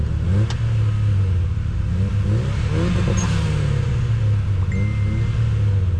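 Car engine running under load in traffic, its pitch rising and falling several times as it accelerates and eases off, heard from inside a car's cabin.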